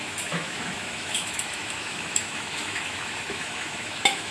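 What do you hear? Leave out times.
Chicken and potato curry sizzling steadily in oil in a kadai over a gas flame, with scattered small pops and clicks.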